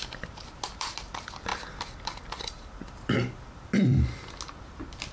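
Small, irregular clicks and scrapes as the screws of a European wall plug's plastic housing are undone by hand. Twice, a little past the middle, a short low throat noise cuts in.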